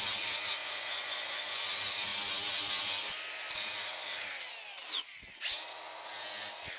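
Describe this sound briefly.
Cordless angle grinder with a Tiger Paw flap disc grinding the sharp, burred cut edges of a steel piece round, running with a high whine in several passes with pauses between.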